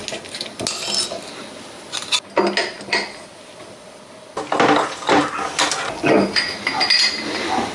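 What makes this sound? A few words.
impact driver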